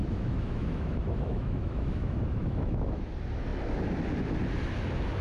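Wind buffeting the microphone over the wash of shallow surf, a dense steady rumble; a wave washes in with a brighter hiss about three and a half seconds in.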